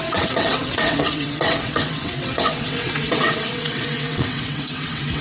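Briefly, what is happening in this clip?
Garlic sizzling in hot oil in a wok while a metal spatula stirs it, scraping and clicking irregularly against the pan.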